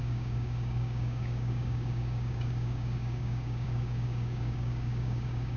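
Steady low hum inside a vehicle's cabin, with an even background hiss.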